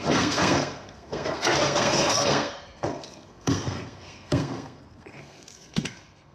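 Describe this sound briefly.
Hands tearing and pulling apart roast pig's head meat and skin on a plate, with sharp clicks and knocks against the plate and close-up mouth and chewing noises.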